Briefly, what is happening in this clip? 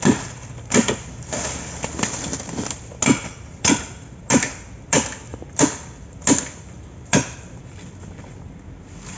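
Bamboo being chopped with a blade.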